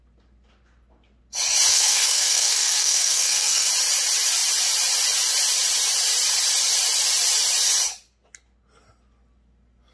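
Compressed-air blow gun hissing steadily for about six and a half seconds as it blows into the muffler of a Stihl TS 350 Super cut-off saw, starting sharply about one and a half seconds in and cutting off suddenly. No air comes out the other end: the muffler is stopped up.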